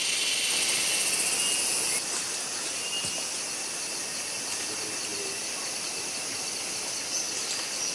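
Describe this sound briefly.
Rainforest insect chorus: a steady high-pitched buzzing drone.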